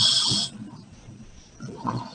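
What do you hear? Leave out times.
Scuba diver breathing through a regulator on an underwater video.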